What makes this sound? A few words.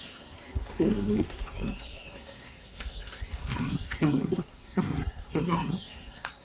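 dog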